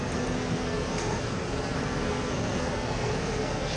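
Volvo demolition excavator's diesel engine running steadily, a low hum with a faint steady tone over a low rumble.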